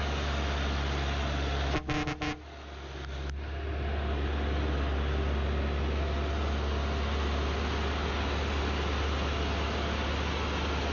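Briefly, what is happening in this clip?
Diesel engine of a heavily loaded Dongfeng log truck running low and steady as the truck crawls along a dirt track.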